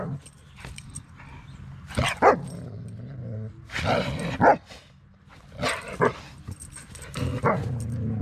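A pack of wolfdogs and shepherd dogs barking and growling in several short outbursts while feeding on raw meat, the sound of dogs squabbling over food.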